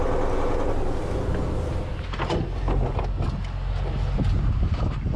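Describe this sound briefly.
Irregular clanks and knocks of a folding metal step being set out at a truck's passenger door, over a steady low rumble.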